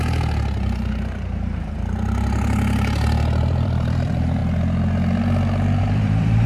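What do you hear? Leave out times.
Modified stunt tractor's diesel engine running hard as the tractor spins on its rear wheels in a wheelie.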